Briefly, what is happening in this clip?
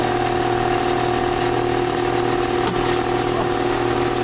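Steady machine hum at a constant level, a low drone with a few fixed tones above it and no change in pitch.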